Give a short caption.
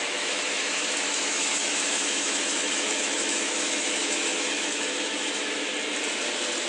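O scale three-rail model freight train running past: a steady clatter of metal wheels rolling over the track joints.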